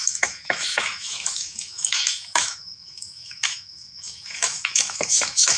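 Irregular dry clicks and crackles, like leaf litter being stirred, over a faint steady high-pitched tone.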